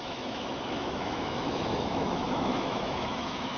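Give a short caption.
A steam locomotive hauling a passenger train draws near.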